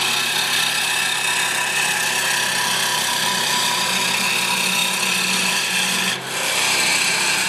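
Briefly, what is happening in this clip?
Wood lathe spinning a stool-leg blank while a hand-held turning tool cuts into it: a steady scraping hiss over the machine's hum.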